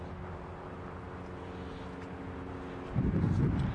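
A steady low mechanical hum holding a few constant tones, like a motor or engine running nearby. About three seconds in, a louder, rough low rumble comes in and runs to the end.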